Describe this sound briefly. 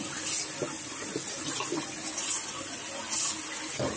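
Kitchen tap running a steady stream into a pot of blanched pork ribs sitting in a stainless steel sink, the water splashing over the meat. A few light knocks are heard.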